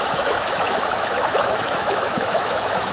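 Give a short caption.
Shallow mountain river running and burbling over stones and gravel, a steady rush of water.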